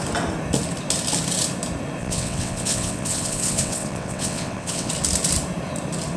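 Aluminium foil crinkling and crackling in irregular bursts as raw bacon strips are handled and laid out on a foil-lined tray.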